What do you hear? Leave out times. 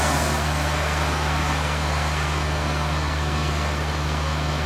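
A heavy engine idling steadily with a constant low drone.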